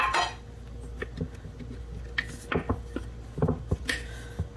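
A plastic lid clicking off a flour container, loudest as a sharp double click right at the start, followed by scattered light knocks and taps as containers are handled on a wooden counter.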